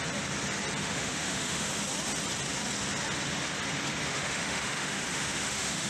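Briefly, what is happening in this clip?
Steady rushing city street noise in a snowstorm: wind and traffic blend into an even hiss with no distinct events, swelling slightly a couple of times.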